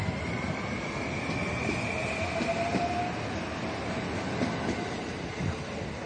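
JR West 521 series electric train pulling out and accelerating past, its inverter-driven motors whining with a slowly rising pitch over the rumble of the wheels on the rails. The sound fades as the last car goes by.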